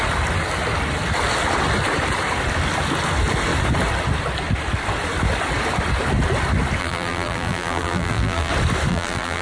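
Small waves lapping and washing on a sandy shore, with wind rumbling in uneven gusts on the microphone.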